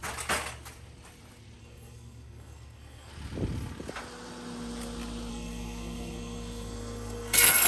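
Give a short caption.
Excavator diesel engine running steadily with a few knocks.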